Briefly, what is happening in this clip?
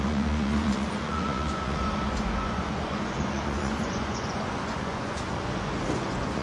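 Road traffic noise.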